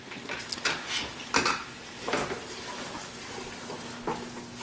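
Cookware clatter: several sharp knocks and clinks of utensils against a pot, then a wooden spoon stirring chopped onions and tomatoes in the pot.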